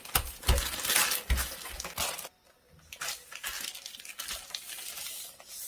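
Clear plastic freezer bag crinkling and rustling as hands press and smooth a soft batter flat inside it, with a few soft low thumps from the pressing hands. The sound breaks off briefly about two and a half seconds in.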